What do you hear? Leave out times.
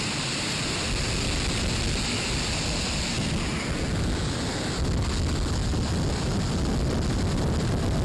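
Waterfall pouring down rocky cascades close by: a loud, steady rush of falling water, with wind rumbling on the microphone.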